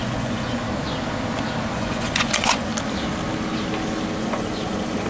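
A CRT television's front-panel buttons being pressed: a couple of quick clicks about two and a half seconds in and another couple near the end, over a low steady hum.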